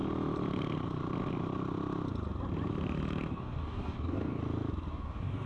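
Crossfire 250 dirt bike engine running while riding, the revs dropping and climbing again several times.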